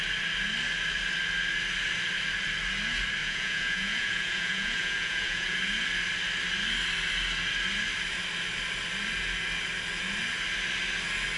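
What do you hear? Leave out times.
A 440 super stock racing snowmobile's two-stroke engine held at high revs, a steady high-pitched drone, heard from on board the sled with wind rushing past.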